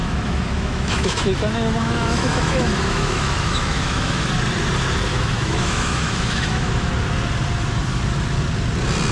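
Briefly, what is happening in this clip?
Motor scooter engines running in slow, crowded street traffic, with a steady low rumble on the microphone and a background of people's voices.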